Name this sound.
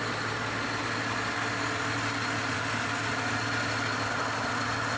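car engine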